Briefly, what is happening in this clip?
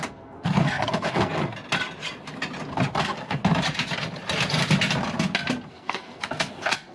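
Lengths of scrap aluminium extrusion being handled and loaded, clanking, scraping and rattling against one another in irregular bursts.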